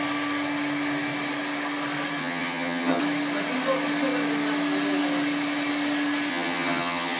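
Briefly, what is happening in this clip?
CNC router spindle running with a steady high whine while its bit cuts grooves in a wooden board.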